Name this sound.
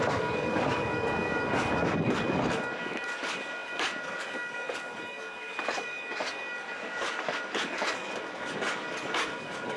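passenger train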